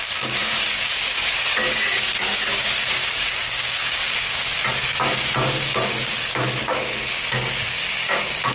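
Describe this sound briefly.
Sliced potatoes sizzling in bacon grease on a Blackstone steel flat-top griddle, with a metal spatula scraping and clacking on the griddle top as the slices are pushed and turned.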